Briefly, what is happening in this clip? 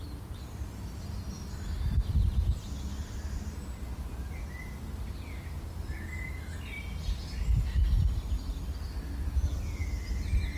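Garden soundscape: small birds chirping and twittering, over a steady background hush with intermittent low rumbles.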